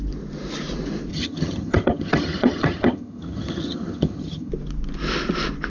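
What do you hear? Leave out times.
Supplement containers and packaging being handled.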